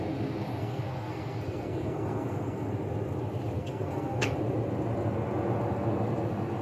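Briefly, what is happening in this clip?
Jet airliner passing overhead.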